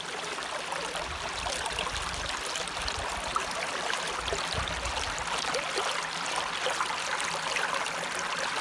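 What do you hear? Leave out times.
Small stream flowing over a low stone weir and rocks.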